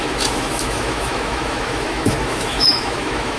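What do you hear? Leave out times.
Hand screwdriver tightening the screws on a resin printer vat's FEP clamping frame: faint scattered ticks and squeaks over a steady low hum.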